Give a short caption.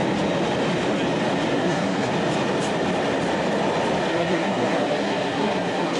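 A Class 66 diesel-hauled freight train of open box wagons rolling past at speed: a steady, loud rumble with wheels clattering over the rail joints and a few steady tones.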